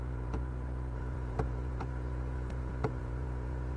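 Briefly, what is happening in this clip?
A few sharp, irregularly spaced clicks from the pointing device used to write on screen, over a steady low hum of room tone.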